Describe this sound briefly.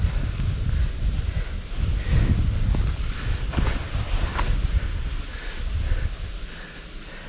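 Wind buffeting the camera microphone during a ski descent in powder snow, a dense, gusting low rumble over the hiss of skis running through snow.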